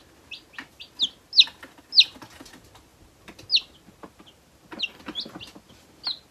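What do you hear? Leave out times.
Newly hatched chicks peeping: short, high chirps that each slide down in pitch, coming irregularly.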